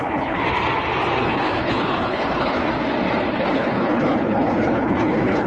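Formation of military jets flying overhead: a steady, dense roar of jet engines that grows louder over the first second or so and stays loud.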